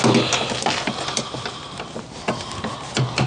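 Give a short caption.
Scattered clicks and light knocks of hands working plastic car interior trim, a few sharp taps spread irregularly over a quiet background.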